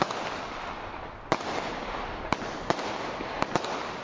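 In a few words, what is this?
firework cake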